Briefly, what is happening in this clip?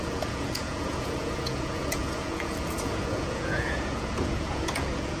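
Plastic wiring-harness connectors being handled and plugged in on an engine.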